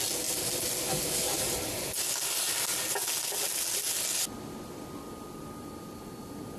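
Shredded zucchini mixture sizzling as it fries in a nonstick pan, with a utensil stirring it. The hiss grows louder about two seconds in and cuts off suddenly about four seconds in, leaving quiet room tone with a faint steady hum.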